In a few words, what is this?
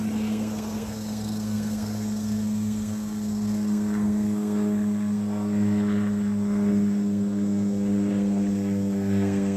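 engine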